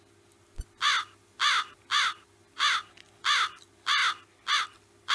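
A bird giving eight short, evenly spaced calls, about one every 0.6 seconds, after a single sharp click just under a second in.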